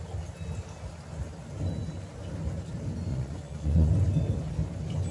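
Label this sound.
thunder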